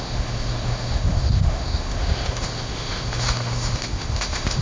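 Insects chirping in a steady pulsing rhythm, with a horse's soft hoof steps on grass and a few clicks in the second half.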